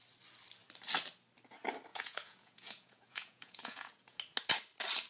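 Protective plastic film on a new external hard drive crinkling and tearing as it is handled and peeled off the casing: irregular bursts of rustling with short gaps, the loudest about four and a half seconds in.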